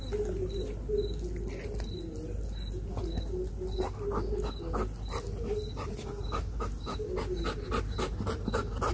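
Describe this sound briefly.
Belgian Malinois chewing a raw whole chicken, with many sharp crunches and clicks of bone, and the dog panting.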